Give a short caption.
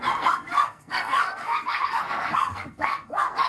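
A pack of small long-haired dogs barking and yipping over one another without a break, excited as they jump up to greet their owner.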